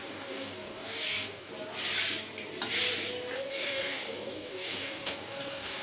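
Potato slices being stirred with a metal slotted spoon in a steel pot of boiling water: repeated watery swishes, with one sharp clink of the spoon against the pot near the end.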